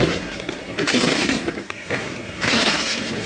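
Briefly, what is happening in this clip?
Norco Sight full-suspension mountain bike riding down a rough trail: tyres rolling over dirt and rock, the bike rattling.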